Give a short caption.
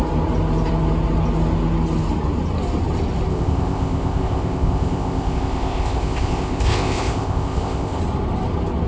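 Route bus under way heard from inside the cabin: a steady low engine and road rumble.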